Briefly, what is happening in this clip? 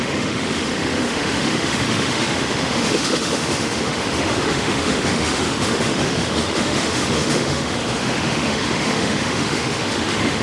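Long freight train of autorack cars rolling steadily past, wheels clattering on the rails under a continuous, even rumble.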